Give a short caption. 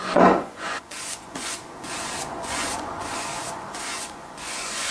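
Stiff paintbrush scrubbed back and forth over charred wood while brushing on a dark finish.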